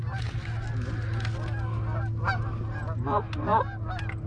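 Goose honks and clucks: short calls in quick runs about two and a half seconds in and again near the end, over a steady low hum.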